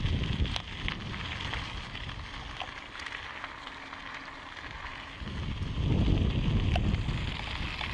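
IKEA Folkvänlig e-bike's tyres rolling on a gravel path, a steady crunching hiss with scattered ticks from small stones. Wind rumbles over the microphone just after the start and again more strongly from about halfway to near the end.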